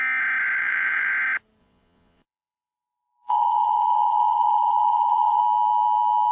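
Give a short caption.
Emergency Alert System signal.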